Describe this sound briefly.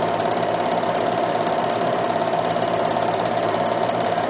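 Film projector running: a steady mechanical whir with constant tones from the motor and film transport, as a silent home movie is played.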